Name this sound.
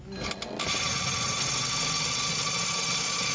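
power drill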